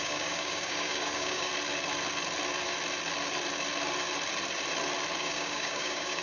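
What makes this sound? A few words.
milling machine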